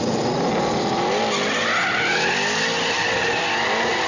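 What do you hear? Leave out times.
Two street-race cars launching side by side at full throttle. A high whistle rises in pitch as they leave.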